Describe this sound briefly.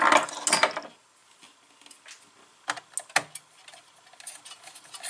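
Hand-handling sounds of wiring work in a control cabinet.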